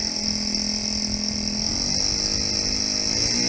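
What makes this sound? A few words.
model airplane engine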